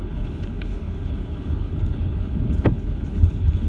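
Steady low rumble of a car driving on a wet road, heard inside the cabin, with one sharp knock a little under three seconds in.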